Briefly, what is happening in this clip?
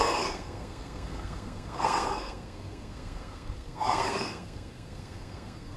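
A man's faint, rhythmic exercise breathing.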